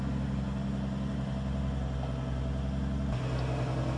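An engine idling steadily, a constant low hum, whose tone shifts slightly near the end.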